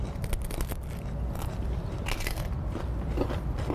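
Chips crunching as they are bitten and chewed: a run of small crackles about half a second in, then a sharper crunch a little past two seconds.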